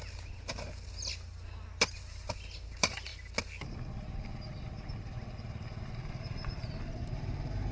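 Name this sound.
hoe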